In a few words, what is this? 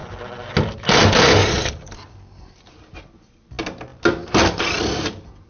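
cordless driver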